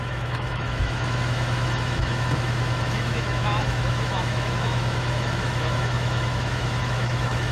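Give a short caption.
Steady low hum of an idling vehicle engine.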